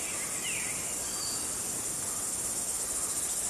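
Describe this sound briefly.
Tropical forest ambience.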